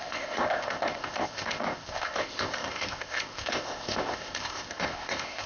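Plastic trim clicks and knocks as the fog-light surround on a Citroën C6's front bumper is worked loose by hand and pulled off, its clips snapping and rattling irregularly, several sharp hits a second.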